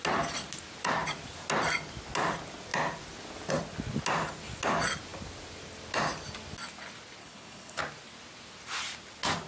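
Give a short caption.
Meat cleaver chopping a whole raw chicken into pieces on a wooden chopping block.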